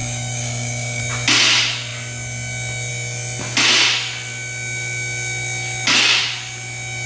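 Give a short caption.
Two-post car lift's electric hydraulic pump motor running with a steady hum as it raises a car.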